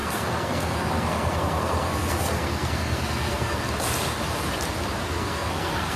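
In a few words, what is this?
engine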